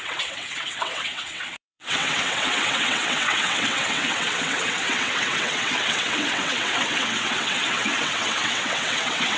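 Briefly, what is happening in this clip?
Footsteps wading through ankle-deep floodwater, splashing in a steady walking rhythm. After a sudden cut, heavy rain with water pouring off a roof into the flood, a steady rushing hiss.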